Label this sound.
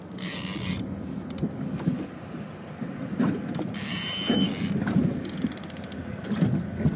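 fishing reel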